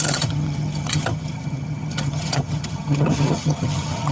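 Low, steady rumble of a car heard from inside its cabin, with a few sharp clicks and knocks spread through it.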